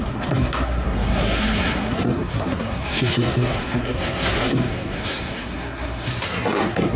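Cardboard model boxes handled on a desk: scattered soft taps, rubs and scrapes of card, a handful of them spread across a few seconds.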